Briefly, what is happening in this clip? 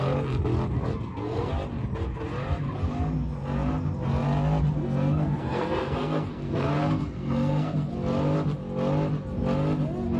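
Car engine revved hard and repeatedly up and down while its tires spin and screech, as in a burnout.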